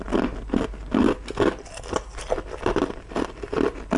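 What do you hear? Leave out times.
Hard ice cubes being bitten and crunched between the teeth, close to the microphone.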